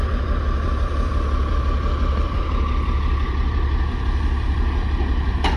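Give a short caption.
Front-loader garbage truck's diesel engine running close by with a steady deep drone, a high whine rising and fading over it several times.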